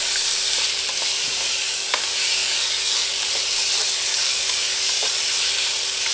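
Minced meat frying faintly in a small saucepan, a soft sizzle, with a few light clicks and scrapes as a plastic paddle stirs it against the pan. A faint steady hum sits underneath.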